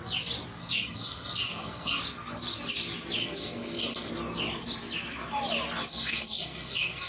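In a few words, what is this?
rooster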